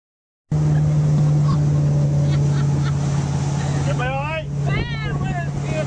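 Motorboat engine running at speed with a steady low drone over wind and water noise, cutting in abruptly about half a second in. Voices cry out near the end.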